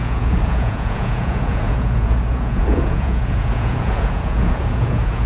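Strong wind buffeting the microphone in a steady low rumble, over the rush of rough sea along a sailing catamaran's hulls.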